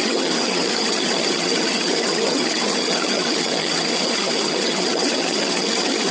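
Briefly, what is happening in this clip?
Muddy water rushing steadily along a shallow irrigation channel.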